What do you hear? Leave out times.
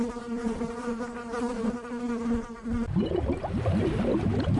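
A string of separate animal sounds.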